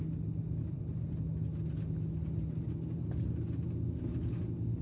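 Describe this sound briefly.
Scania K410 coach's rear-mounted Scania DC13 inline-six diesel, heard from the upper deck while the coach drives. It hums steadily.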